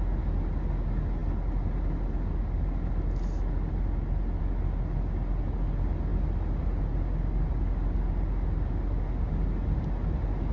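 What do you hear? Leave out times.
Jeep Wrangler driving at road speed, heard from inside the cabin: a steady low rumble of engine and tyre noise.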